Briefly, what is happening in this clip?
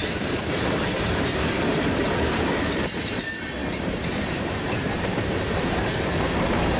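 Freight cars rolling past at close range, a steady rumble and clatter of steel wheels on rail, with thin high wheel squeals that come and go.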